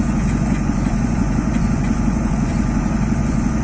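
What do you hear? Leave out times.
JCB 3DX backhoe loader's diesel engine running steadily.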